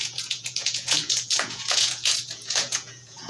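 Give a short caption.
Cardboard mailer package being opened by hand: irregular crinkling, scraping and sharp snaps of cardboard and packing material.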